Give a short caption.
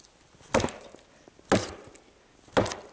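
Hand-forged 'Burunduk' axe on a 60 cm handle chopping steadily into a felled log to buck it.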